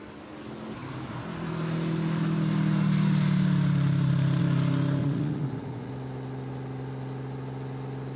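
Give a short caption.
Subaru Impreza rally car's flat-four engine under hard acceleration, swelling in loudness as the car drives past at speed.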